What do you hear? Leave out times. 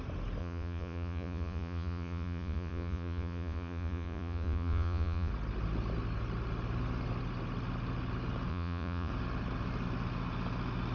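John Deere diesel tractor engine running as the tractor drives.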